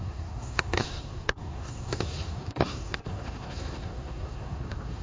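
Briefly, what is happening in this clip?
Outdoor ambience: a steady low rumble with scattered sharp clicks and short, high chirps.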